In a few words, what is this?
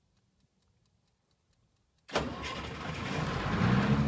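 diesel generator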